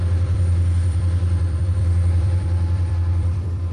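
Norfolk Southern diesel-electric freight locomotives passing close by, their engines making a loud, steady low drone that eases slightly near the end.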